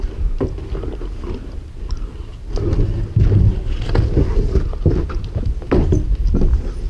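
Boots crunching and scuffing on a snow-dusted wooden deck, with scattered light knocks and one sharp knock about five and a half seconds in.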